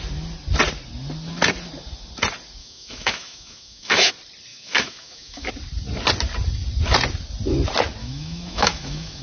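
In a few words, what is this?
chopping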